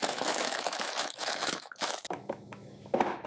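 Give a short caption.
A paper coffee filter being pressed into its filter cone and a plastic bag of loose-leaf tea being handled, crinkling irregularly.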